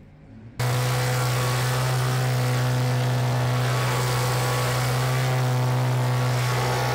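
Handheld leaf blower running steadily at full power, blowing snow off deck steps: a loud, even motor hum over rushing air. It cuts in abruptly about half a second in.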